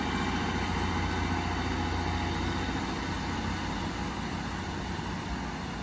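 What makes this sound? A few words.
diesel train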